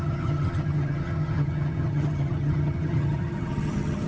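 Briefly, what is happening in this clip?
A forklift running with a steady low hum under a load.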